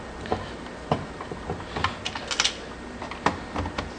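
Screwdriver working screws out of the plastic base of a Cisco 7960/7940 IP phone: a string of irregular small clicks and ticks as the bit seats and turns and the plastic housing is handled.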